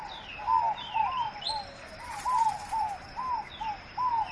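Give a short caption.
Birds calling over the steady rush of a rocky stream.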